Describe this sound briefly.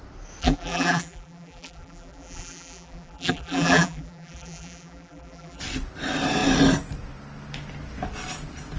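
Kitchen knife trimming okra pods on a bamboo cutting board.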